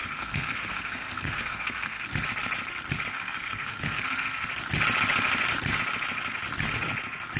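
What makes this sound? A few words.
model gas engine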